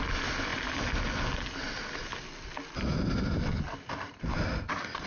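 Mountain bike being ridden hard: wind rushing over the microphone and tyre rumble on the trail, with a few sharp knocks and rattles from the bike.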